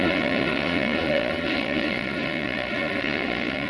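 Electric locomotive hauling a freight train of tank wagons, running slowly with a steady drone and several held whining tones from its motors and blowers, easing slightly in level.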